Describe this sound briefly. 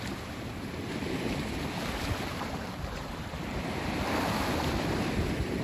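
Small waves washing onto a sandy beach.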